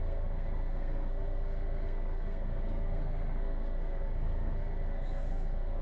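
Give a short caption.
MAN NG313 bus's MAN D2866 LUH24 straight-six diesel with Voith automatic gearbox.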